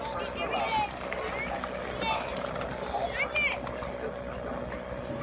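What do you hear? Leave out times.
Outdoor crowd ambience: distant children's voices calling and shouting now and then, over a steady faint hum.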